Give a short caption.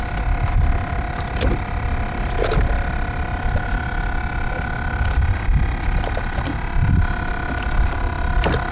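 Fishing kayak sitting on choppy water: water slapping and knocking against the plastic hull, with a low rumble of wind on the microphone and a faint steady hum.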